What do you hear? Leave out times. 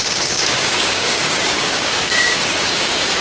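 Rainforest ambience: scattered bird chirps, trills and short repeated calls over a steady hiss.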